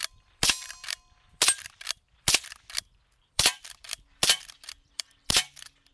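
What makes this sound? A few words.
rifle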